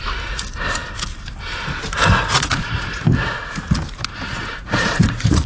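Scattered clicks and knocks as a landed queenfish is handled on a boat deck, gripped with a lip-grip tool and unhooked with pliers.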